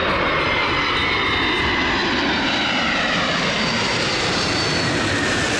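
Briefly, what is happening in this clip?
Antonov An-225 Mriya's six turbofan engines running as the aircraft passes low overhead, a steady jet noise with a whine that slowly falls in pitch.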